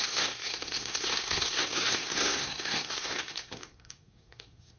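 Thin clear plastic bag crinkling as a hair clipper is pulled out of it, lasting about four seconds, followed by a few faint clicks of handling.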